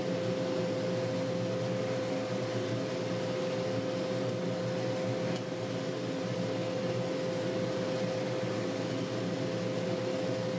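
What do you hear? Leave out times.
Mill City 1 kg coffee roaster's fans and motors running steadily: a constant whir of moving air with a steady hum tone, broken only by a few faint ticks.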